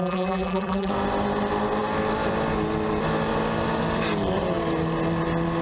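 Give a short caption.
Formula Vee race car's Volkswagen air-cooled flat-four engine at full race revs with wind rush, heard from the cockpit.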